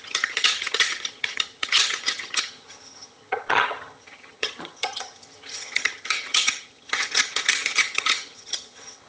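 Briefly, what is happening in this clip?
Thin plastic food packaging crinkling and rustling as it is handled, in several separate bursts, with rustling spinach leaves and a few sharp light clicks from metal tongs.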